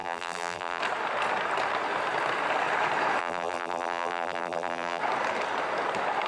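Garden-scale model train rolling along the track, heard from a wagon riding directly behind its live steam locomotive: a steady rushing rattle of small wheels on rail, with scattered clicks.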